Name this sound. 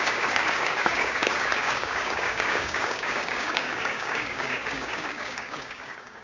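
applause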